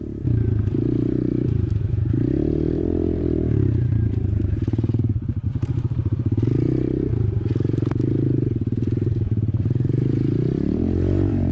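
Apollo RFZ 125cc pit bike's single-cylinder engine being ridden on a dirt trail, its pitch repeatedly rising and falling as the throttle is opened and rolled off, with a brief let-off about five seconds in.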